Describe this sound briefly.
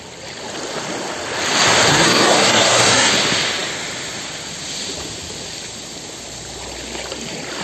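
Small waves breaking and washing up a pebble beach.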